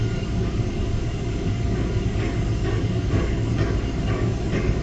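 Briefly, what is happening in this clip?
Steady low rumble and hum of crane machinery running.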